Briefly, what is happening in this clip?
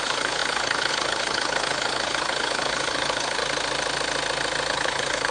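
Kia Sorento's four-cylinder CRDi common-rail turbodiesel idling steadily with the hood open.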